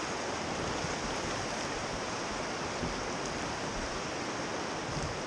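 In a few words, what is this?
rapids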